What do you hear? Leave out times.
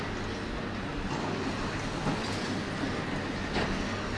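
Hydraulic excavators working on demolition, their engines running steadily with a held whine, against scattered metal clanks and knocks of debris.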